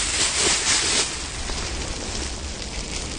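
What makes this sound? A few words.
plastic bag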